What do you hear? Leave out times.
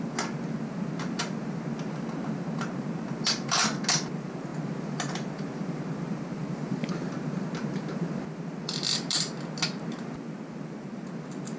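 Small metal parts clicking and clinking as a torque arm, washer and nut are handled and fitted onto a hub motor's axle. Scattered light clicks.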